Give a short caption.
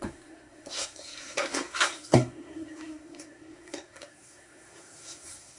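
Light handling sounds on a craft table: a few short knocks and taps as a sheet of paper and a glue stick are set down, with soft paper rustling.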